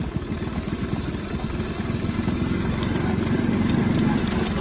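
Motorcycle engine running steadily at low speed, picking up slightly about three and a half seconds in.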